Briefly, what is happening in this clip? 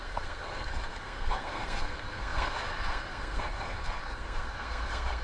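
City street noise heard while walking: a steady hum of traffic with low wind rumble on the action camera's microphone, and a few faint clicks.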